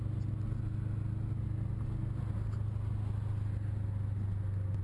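Subaru Impreza STI RA's turbocharged flat-four engine running at a steady pitch, heard from inside the cabin while cruising at a constant speed.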